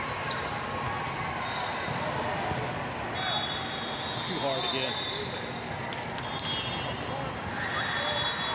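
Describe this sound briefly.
Indoor volleyball match: a steady murmur of crowd and player voices, with the thuds of the ball being hit and short, high squeaks of athletic shoes on the court floor recurring throughout.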